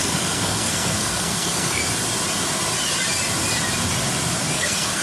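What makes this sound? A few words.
steam locomotive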